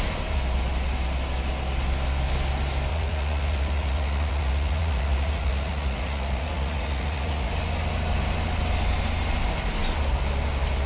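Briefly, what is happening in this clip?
Scania CN94UB OmniCity bus engine heard from inside the saloon while the bus is under way and being worked hard.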